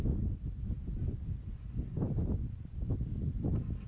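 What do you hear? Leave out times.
Wind rumbling on the microphone, with a person's voice coming through in a few brief snatches.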